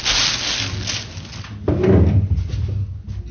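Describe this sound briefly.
Rustling and rubbing as printed sheets are handled and folded by hand.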